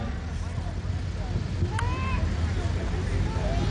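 Jeep engine idling with a steady low rumble, with faint voices of onlookers in the distance.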